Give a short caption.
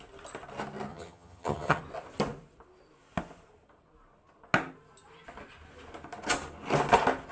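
Handling noise from a hair straightener and its cardboard box: irregular clicks and knocks of its plastic body against the box and tabletop, with rustling as the straightener is lifted out and its cord is unwound.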